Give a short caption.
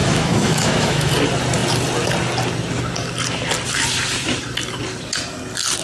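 Crisp kiping (thin fried rice wafer) glazed with latik coconut caramel being bitten and chewed close to the microphone.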